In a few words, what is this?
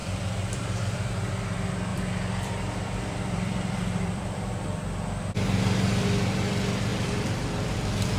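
mechanical hum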